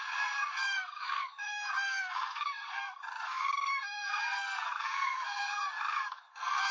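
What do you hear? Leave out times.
A large flock of common cranes calling, many loud trumpeting calls overlapping in a dense, continuous chorus.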